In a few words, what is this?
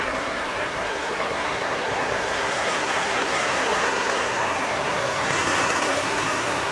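vehicle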